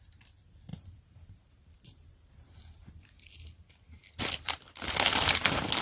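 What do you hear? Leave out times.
Small plastic Lego pieces being handled, with scattered light clicks and taps.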